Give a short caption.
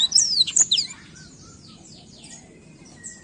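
Black-throated canary singing.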